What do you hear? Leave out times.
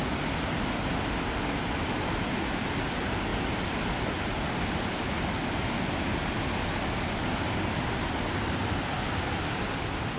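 Steady rushing of the Stigfossen waterfall below the Trollstigen viewpoint, mixed with wind.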